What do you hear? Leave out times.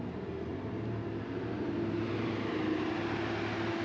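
Caterham 7 sports car's engine running at low speed in the open cockpit, a steady drone.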